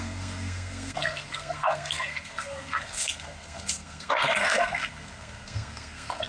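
Irregular splashing and dripping of water, with the loudest cluster of splashes about four and a half seconds in. A low steady hum stops after about a second.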